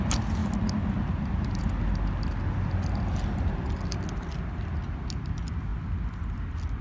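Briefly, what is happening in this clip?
Hands rummaging through a soft fabric tackle bag: rustling and small scattered clicks over a low steady rumble.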